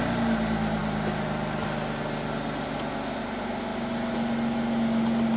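2004 Ford Mustang's engine idling steadily with an even low hum.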